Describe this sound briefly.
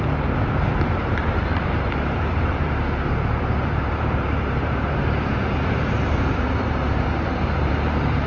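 Monster-truck school bus's engine running, a steady low rumble as it drives slowly around the dirt lot.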